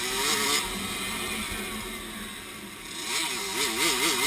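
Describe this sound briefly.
Dirt bike engine heard from on board while riding, revving up and down with the throttle in repeated swells.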